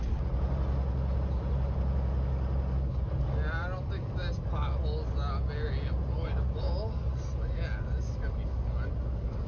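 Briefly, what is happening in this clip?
Kenworth W900 semi's diesel engine droning steadily while it drives, heard from inside the cab.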